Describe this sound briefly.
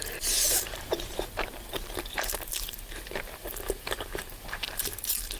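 Close-miked chewing of fried Maggi instant noodles, wet mouth sounds with sharp clicks scattered throughout.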